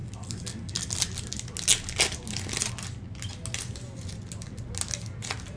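Foil wrapper of a Topps Chrome trading card pack being torn open and crinkled by hand. It makes an irregular run of crackles and rips, loudest about one and a half seconds in.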